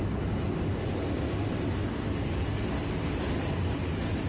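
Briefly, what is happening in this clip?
Double-shaft shredder running and tearing up PP raffia bags: a loud, steady mechanical rumble with a low hum, without let-up.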